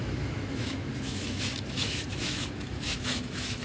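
Feathers being pulled by hand from a wet duck carcass: a quick run of short plucking strokes, several a second, starting a little under a second in.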